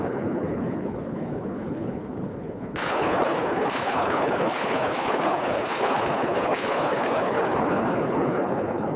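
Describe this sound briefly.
Handgun shots fired in three quick strings of several shots each.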